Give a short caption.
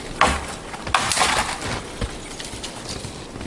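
Buck 119 fixed-blade knife chopping the branches off a dead tree: irregular woody strikes and snaps, with branches and twigs rustling between them.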